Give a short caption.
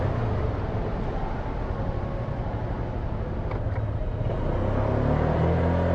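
Honda Click scooter's single-cylinder engine running steadily while riding through city traffic, heard from on the bike with road and wind noise.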